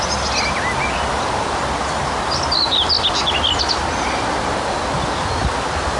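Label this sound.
bird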